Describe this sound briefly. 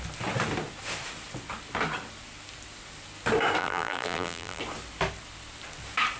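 Minced meat frying with diced onion and red pepper in a frying pan, with a faint steady sizzle.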